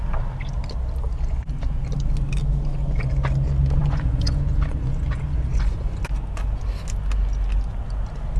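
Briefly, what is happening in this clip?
Close-miked chewing and wet mouth sounds of someone eating fried rice and chicken, with short clicks and crackles throughout and a plastic fork scraping and picking in a styrofoam container. A steady low rumble lies underneath.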